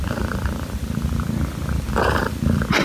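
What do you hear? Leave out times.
Nine-month-old Ragdoll cat purring softly and steadily, the purr swelling and fading with each breath.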